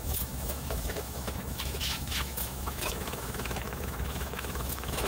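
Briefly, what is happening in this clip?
Wooden craft stick stirring two-part epoxy resin and hardener in a plastic mixing cup: faint, irregular scrapes and taps of the stick against the cup walls.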